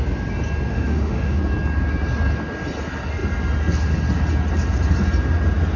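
Bilevel passenger cars of a departing Amtrak San Joaquin train rolling past at close range. Their wheels make a steady low rumble on the rails, with a faint steady high tone over it and a brief dip in loudness about halfway through.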